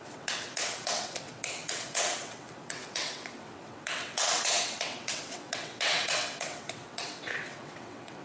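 Hands patting and slapping a ball of moist tofu and lupin-flake dough between the palms to shape it: a run of sharp pats about three a second, pausing briefly near the middle.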